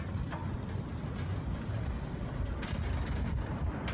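Riding noise of a bicycle ride along a city street, heard from one of the moving bikes: a low rumble from wind on the microphone and tyres on the road, with a couple of sharp clicks near the end.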